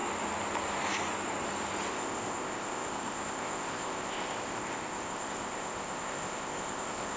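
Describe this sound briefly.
A steady, high-pitched background trill or hiss.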